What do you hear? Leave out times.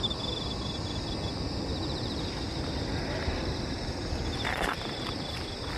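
Insects chirping in summer grass: a steady high-pitched insect chorus.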